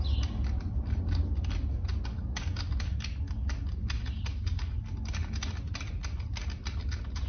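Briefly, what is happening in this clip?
Irregular light clicks and taps of a motorcycle rear brake caliper and its bracket being worked into place by hand, over a steady low hum. The caliper is not seating, which the rider puts down to a rubber boot catching.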